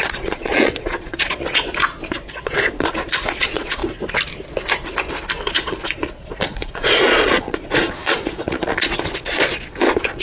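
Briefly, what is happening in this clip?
A person eating soy-braised bullfrog close to a clip-on microphone: wet chewing and crunching with many small clicks throughout, louder in a few bursts.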